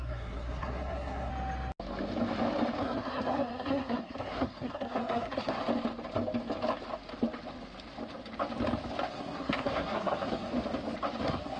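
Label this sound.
rocks and soil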